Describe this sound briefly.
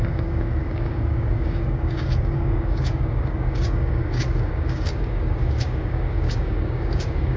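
Motor vehicle running at low speed.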